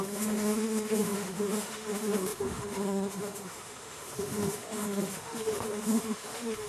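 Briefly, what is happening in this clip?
Bees buzzing in flight.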